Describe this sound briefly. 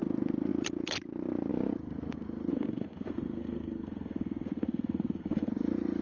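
A GIO dirt bike's engine running as the bike is ridden over rough ground, with some clatter.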